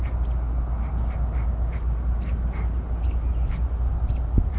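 Repeated short, sharp animal calls, a few a second and irregularly spaced, over a steady low rumble.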